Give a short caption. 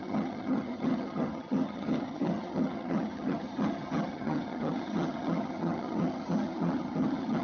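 Southern Railway S15 class 4-6-0 steam locomotive No. 847 pulling away with a train.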